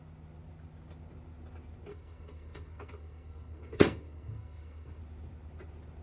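One sharp snap about three and a half seconds in as a locking tension-hook latch on a Pakayak Bluefin 142 kayak's bulkhead is snapped shut, joining two hull sections, with a few faint clicks of the latches being handled. A steady low hum runs underneath.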